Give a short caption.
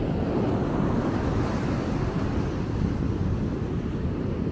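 Ocean surf washing onto the beach: a steady rushing noise that swells a couple of times, with wind rumbling on the microphone.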